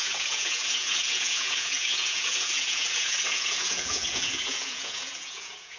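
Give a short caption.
A TOTO sensor-flush toilet flushing.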